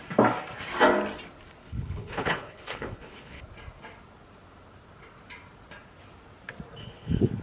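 Several short scrapes and knocks in the first three seconds, then a quiet stretch, with another low rumbling knock near the end.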